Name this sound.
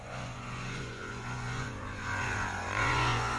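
motorcycle engine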